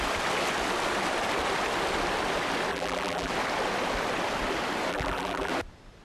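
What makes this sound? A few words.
stream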